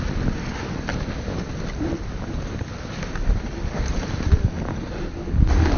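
Footsteps breaking through crusted snow, with wind buffeting the microphone.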